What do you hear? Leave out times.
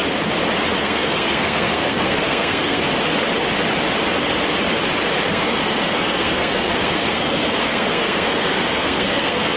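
Water rushing steadily through a metal road culvert pipe as the pond behind a partly removed beaver dam drains down.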